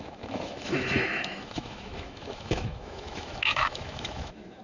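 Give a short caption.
A player's footsteps and gear rustling as he gets up and moves over snowy, frozen ground.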